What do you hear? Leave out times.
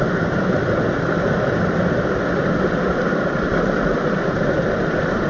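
Rushing stream water heard from underwater: a muffled low rumble with scattered clicks.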